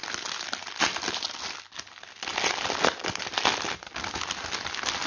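Clear plastic packaging crinkling as it is handled and opened to get at the bags of diamond painting drills, in irregular crackles with a short lull about two seconds in.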